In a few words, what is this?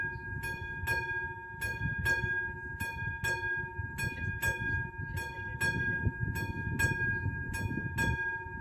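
crossing bell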